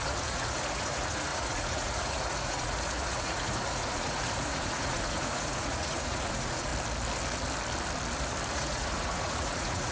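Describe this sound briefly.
Chicken drumsticks simmering in a pan of bubbling coconut braising sauce: a steady sizzle and bubbling, over a low steady hum.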